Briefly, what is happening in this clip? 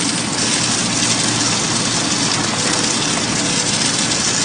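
Seasoned chicken drumsticks sizzling on a hot grill grate: a steady, crackly hiss.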